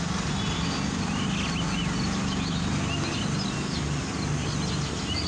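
Outdoor ambience of many small birds chirping over a steady low rumble, with one sharp click near the end.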